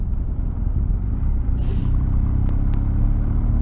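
BMW R 1250 GS boxer-twin engine running as the motorcycle rides along, a steady low rumble mixed with road and wind noise. A steady engine note stands out from a little before halfway, and a brief hiss comes at about the midpoint.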